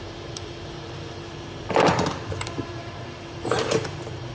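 Hard clatter of small tools or objects handled on a repair workbench: a sharp, briefly ringing clack about two seconds in, a softer one later and a short knock near the end, over a faint steady electrical hum.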